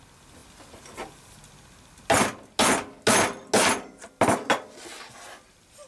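A hammer driving a spike into a shield's boss as a press fit: a light tap, then five hard, ringing blows in quick succession, about two a second.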